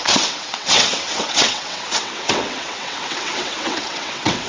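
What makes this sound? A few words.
knife cutting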